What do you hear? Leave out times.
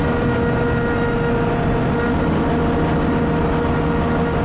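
Scania L94IB bus's rear-mounted DSC9 9-litre six-cylinder turbo diesel heard from inside the passenger cabin while driving at a steady speed: a constant engine drone with a steady whine over road noise.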